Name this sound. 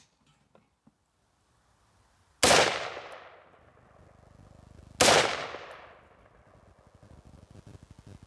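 rifle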